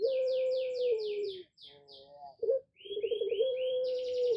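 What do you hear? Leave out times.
A puter pelung (Barbary dove) cooing, with long drawn-out low coos that hold and step down in pitch, three main phrases with short notes between them. Another bird's fast, high, repeated chirps and trills answer over the coos.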